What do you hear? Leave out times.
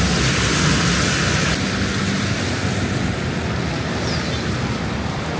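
Small waves washing onto a sandy beach, with wind rumbling on the microphone.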